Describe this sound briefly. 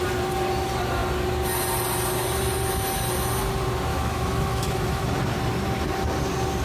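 CNC turning-milling lathe running: a steady machine hum with two constant tones.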